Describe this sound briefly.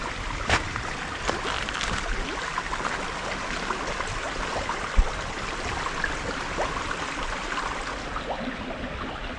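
Steady rush of water with scattered light clicks.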